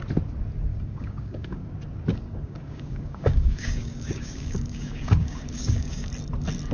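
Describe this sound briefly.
A boat on the water with a steady low motor hum and scattered short knocks.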